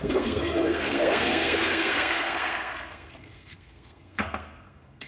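Commercial toilet's chrome flushometer valve flushing: a loud rush of water starting under half a second in, lasting about three seconds and then tailing off. Two sharp clicks of the stall door latch follow near the end.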